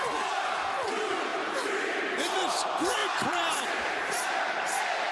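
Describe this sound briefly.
Pro wrestling match heard against arena crowd noise: repeated sharp slaps and thuds of strikes and bodies hitting the ring canvas, with voices shouting over the crowd.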